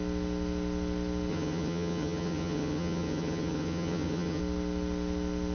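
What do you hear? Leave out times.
Steady electrical hum: a low buzz that holds at the same pitch and level, with no other sound.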